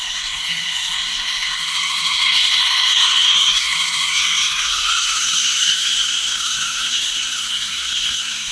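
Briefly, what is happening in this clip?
High whine of a 1/10-scale electric RC race car's motor and drivetrain as it laps, the pitch gliding up and down with its speed through the corners.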